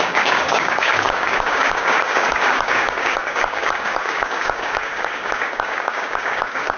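Crowd applauding: dense clapping from many hands, with one set of sharp, evenly spaced claps about three a second standing out above the rest.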